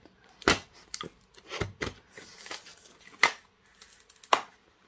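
Brown packing tape and cardboard being torn open on a taped parcel: a series of short, sharp rips with rustling and crinkling in between.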